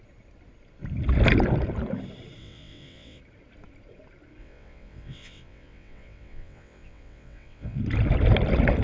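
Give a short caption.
A scuba diver's regulator underwater.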